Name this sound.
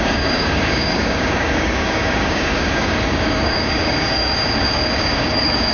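freight train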